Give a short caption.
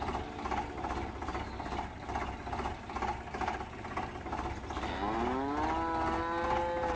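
An engine chugs at a steady, even rhythm, like a tractor running.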